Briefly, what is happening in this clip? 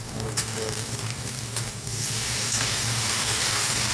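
Food frying on a teppanyaki griddle: a steady sizzle with the sharp clicks and clacks of metal spatulas working on the hot plate, over a low steady hum. Late on, just after a sharp clack, the sizzle turns louder and brighter.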